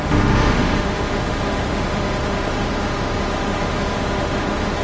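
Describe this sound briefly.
Steady electrical hum and hiss from an old videotape recording.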